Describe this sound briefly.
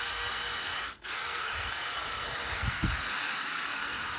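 White Makita DTD153 18V brushless impact driver running free with no load.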